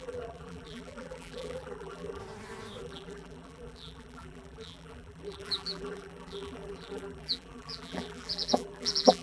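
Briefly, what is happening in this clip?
Two-day-old chicks peeping: short, high cheeps, some single and some in quick runs of four or five, over a steady low buzzing hum.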